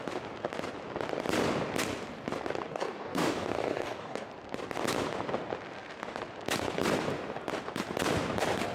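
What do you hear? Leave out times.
Consumer firework cake (multi-shot battery) firing shot after shot.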